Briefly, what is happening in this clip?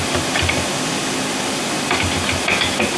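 Computer keyboard keys clicking: a few scattered keystrokes.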